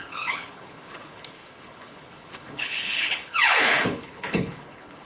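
Wooden wardrobe door being swung on its hinges, with a knock at the start, a creak that glides steeply down in pitch about three and a half seconds in, and knocks near the end as the door is moved and shut.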